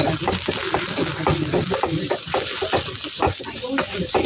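Food sizzling in a frying pan while a utensil stirs it, with frequent irregular clicks and scrapes of the utensil against the pan.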